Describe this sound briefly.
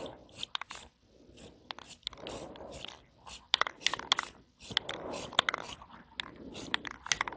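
Krylon clear coat aerosol can in use.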